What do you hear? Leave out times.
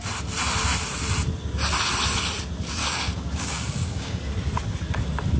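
Aerosol spray can with a straw nozzle hissing in four short bursts.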